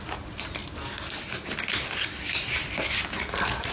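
Paper sticker sheets and planner pages being handled and turned: light rustling with an irregular scatter of small clicks and taps.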